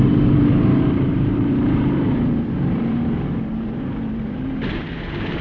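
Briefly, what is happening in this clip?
An aircraft passing.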